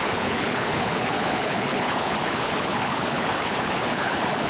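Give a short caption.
Loud, steady roar of a big whitewater rapid, with river water pouring down rock and crashing into a breaking wave.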